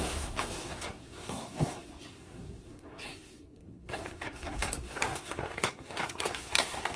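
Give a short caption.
A package being unpacked by hand: irregular crinkling, rustling and light clicks of wrapping and cardboard.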